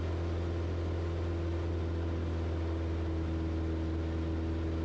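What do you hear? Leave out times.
Single-engine light aircraft's engine and propeller droning steadily, heard inside the cockpit.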